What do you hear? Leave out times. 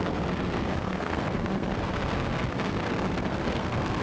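DJI Phantom quadcopter's motors and propellers humming steadily, picked up by the drone's own on-board camera.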